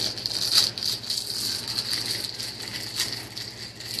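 Clear plastic snack-cake wrapper crinkling and crackling in irregular bursts as it is worked open by hand.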